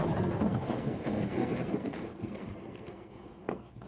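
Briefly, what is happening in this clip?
Footsteps on a snow-covered wooden boardwalk, growing fainter.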